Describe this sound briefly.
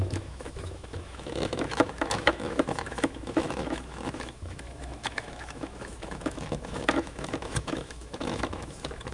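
Electrical wiring being handled and pushed into a rubber protective boot: irregular rustling, scraping and small clicks of wires and rubber being worked by hand.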